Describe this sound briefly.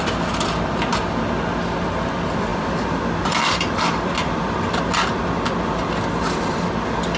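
Steady kitchen background hum with scattered light crinkles and taps as hands work on aluminium foil, pressing filling and cheese into a portobello mushroom cap.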